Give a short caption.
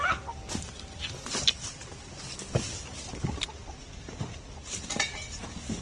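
Chickens clucking now and then, among scattered footsteps and short knocks as a shovel is carried through brush and over concrete.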